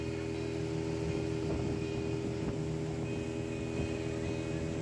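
Motorboat engine running steadily at cruising speed, with the hull moving through the water.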